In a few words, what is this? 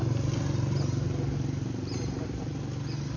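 vehicle engine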